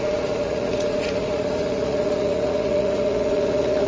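Parked Shizuoka Railway 1000 series electric train's onboard machinery running with a steady hum in a high and a lower tone, growing slightly louder near the end.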